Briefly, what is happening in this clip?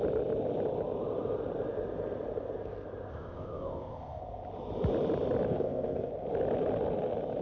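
Film storm effect: heavy rain rushing in swelling waves.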